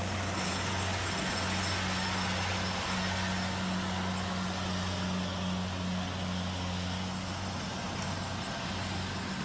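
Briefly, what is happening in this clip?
Rice combine harvester running steadily.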